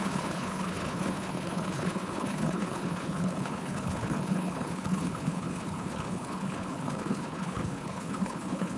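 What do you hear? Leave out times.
Electric food processor running steadily, blending minced meat with egg and spices into a smooth paste.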